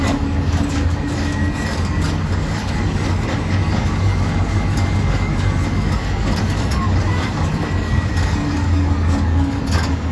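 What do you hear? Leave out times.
Steady low running rumble of the High Park park train's engine and open passenger cars as the train moves along, with scattered clicks and rattles.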